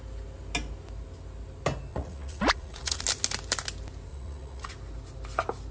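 Plastic soup-stock packet crinkling as it is handled, in a cluster of sharp crackles about two and a half seconds in, with a few clicks and squeaks from cooking utensils before it.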